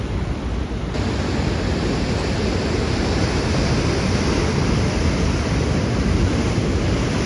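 Ocean surf breaking and washing over the shore, a steady rushing noise that turns brighter and hissier about a second in. Near the end, a brief falling voice-like sound.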